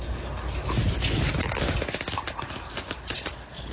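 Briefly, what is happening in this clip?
A hand scratching a kitten's fur close to the microphone.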